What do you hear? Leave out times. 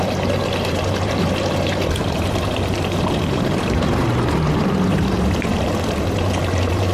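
Beef vindaloo curry simmering uncovered in a clay pot, a steady bubbling of the thick gravy as it reduces, with a steady low hum underneath.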